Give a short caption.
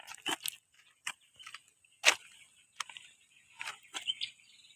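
Footsteps in sandals crunching over loose gravel and river stones: about ten uneven steps.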